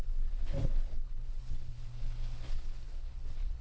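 A steady low hum with a faint hiss behind it, and one short spoken word near the start.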